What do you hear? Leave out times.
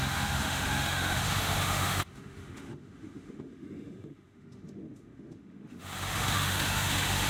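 Diesel farm tractor engines of a Mahindra Arjun 555 and a Swaraj 744 FE running and revving under load as they drive through a muddy field, the engine pitch rising and falling. The sound changes abruptly several times.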